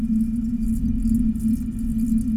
from/behind window, Mladinska, Maribor, Slovenia - glass bowl, wind, snow flakes
inside of a glass bowl, wind, snow flakes
14 March 2013, 13:26